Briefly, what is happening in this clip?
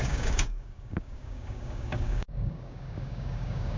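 New Holland tractor's diesel engine running, heard from inside the cab, with frequent rattles and knocks from the cab and loader.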